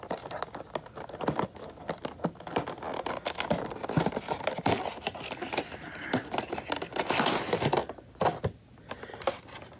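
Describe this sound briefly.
Cardboard model-airliner box being handled and opened: irregular taps, scrapes and clicks.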